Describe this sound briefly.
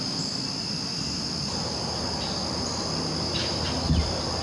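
Steady chorus of crickets and other insects, an even high trill.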